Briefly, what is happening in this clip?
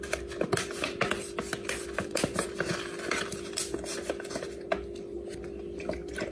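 Plastic pouch rustling and dry toasted-oat muesli rattling into a glass bowl, with many small clicks and taps.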